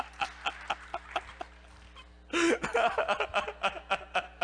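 A man laughing hard in quick ha-ha bursts, about five a second, breaking off for a breath about two seconds in before laughing again.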